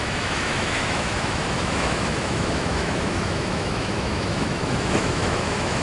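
Steady wash of ocean surf, with some wind.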